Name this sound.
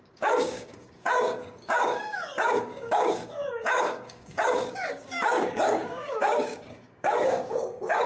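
dog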